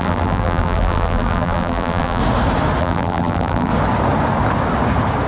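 Steady outdoor background rumble with no distinct event, like distant road traffic or wind on the microphone.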